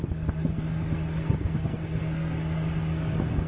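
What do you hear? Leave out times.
Boat's outboard motor running steadily underway, with wind buffeting the microphone.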